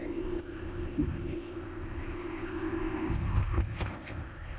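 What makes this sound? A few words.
warning tone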